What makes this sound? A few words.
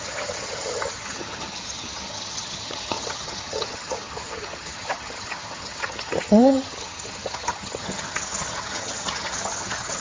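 grilling meat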